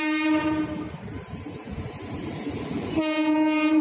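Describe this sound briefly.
Goods train's electric locomotive sounding its horn in two single-pitch blasts.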